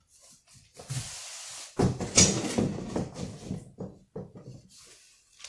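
Items being handled and pushed into a cardboard box: irregular rustling, scraping against the cardboard and a few light knocks, loudest about one and a half to two and a half seconds in.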